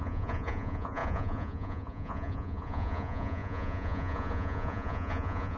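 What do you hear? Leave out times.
Eggs sizzling steadily in hot bacon grease in a carbon steel wok.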